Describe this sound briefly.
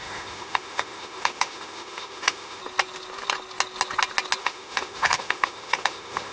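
Kitchen handling sounds: scattered sharp clicks and taps of hands working dough in a glass bowl and a knife splitting a vanilla pod on a wooden cutting board.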